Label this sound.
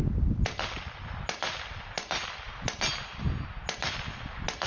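rifle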